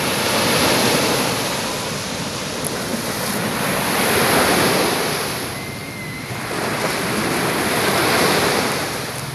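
Sea surf washing onto the shore, its rushing noise swelling and falling back about three times.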